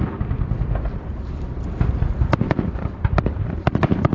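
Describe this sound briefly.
Fireworks display: a continuous stream of crackling and popping shells over a low rumble of booms.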